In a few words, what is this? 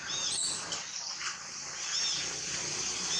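animal chirps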